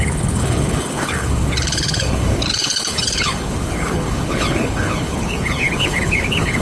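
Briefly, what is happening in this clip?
Outdoor ambience of many short, high chirping animal calls.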